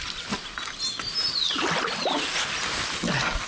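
Water sloshing and gurgling around a bamboo pole as a bamboo raft is poled across calm water. The sounds come as short falling-pitch splashes, the loudest about two and three and a half seconds in.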